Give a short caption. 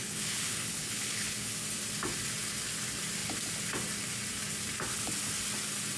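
Cooked beans sizzling in a hot skillet while a flat-edged wooden spoon stirs and crushes them. There is a steady sizzle, and the spoon knocks lightly against the pan now and then.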